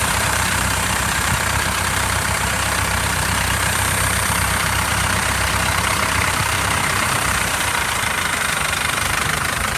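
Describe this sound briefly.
International 744 tractor engine running steadily while it pulls a plough.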